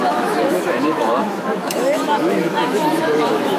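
Indistinct chatter of several overlapping voices in a large hall, with one sharp click about two seconds in.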